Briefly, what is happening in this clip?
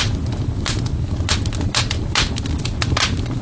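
Wood fire crackling in a fireplace.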